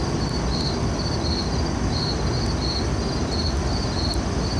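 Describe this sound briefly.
Crickets chirping in an even, unbroken rhythm, with a fainter steady insect trill above them. Beneath this, a wood campfire burns with a low hiss and a few faint crackles.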